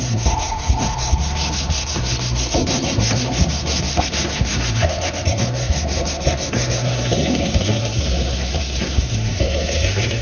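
A flat abrasive scrubbed back and forth by hand over the flat cheek of a steel hatchet head, in quick even strokes of about five a second, cleaning rust and scale off the steel. The strokes fade out about seven and a half seconds in.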